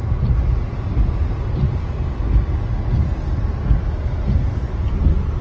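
Low, uneven rumble heard from inside a slowly moving car in strong storm wind: gusts buffeting the car and the microphone over the car's road noise.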